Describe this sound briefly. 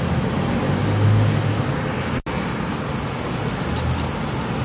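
Small 12 V DC motor of a homemade mini drill press running with a steady high whine while its bit drills through a wooden popsicle stick.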